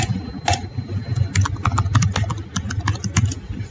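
Typing on a computer keyboard: an irregular run of key clicks as login credentials are entered, with two louder keystrokes in the first second.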